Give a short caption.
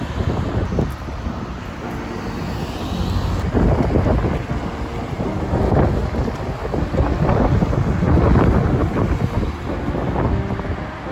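Road traffic passing through an intersection, cars swelling past and fading, with wind buffeting the microphone in uneven gusts.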